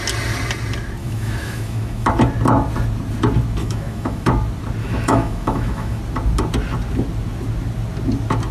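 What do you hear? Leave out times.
Scattered clicks and knocks of small metal hardware being handled and fitted as a jack-mount clamp is fastened with a spacer and machine screw.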